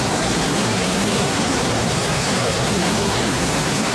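Steady, loud rush of the Pailón del Diablo, a large waterfall in heavy flow, pouring over rock.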